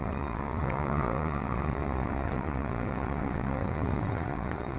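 A Toyota van drives past at close range with its engine running. Scooter traffic in the street adds to the steady engine and road noise.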